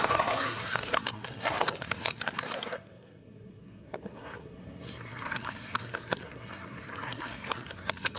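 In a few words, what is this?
plastic crushing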